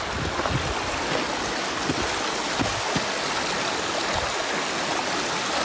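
Small woodland creek running over rocks, a steady rushing of water, with a couple of faint ticks about two and three seconds in.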